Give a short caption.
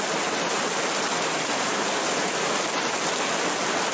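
Steady, even rainfall.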